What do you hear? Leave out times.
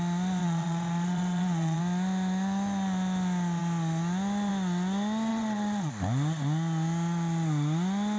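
Two-stroke chainsaw at full throttle cutting into a thick birch trunk near its base, the engine speed wavering under the load of the cut.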